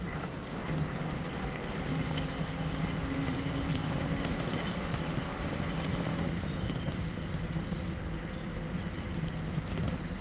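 Steady rumble of riding an e-bike: tyre and wind noise with a steady low hum.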